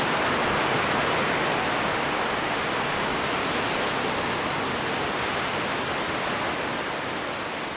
Unnamed Road, Scarborough, ON, Canada - Waves of Lake Ontario 4
Waves rolling onto beach.